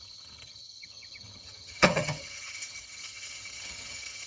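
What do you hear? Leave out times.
Camp-kitchen handling sounds: scattered metallic clinks and knocks of a stainless steel pot and mug at a portable gas stove.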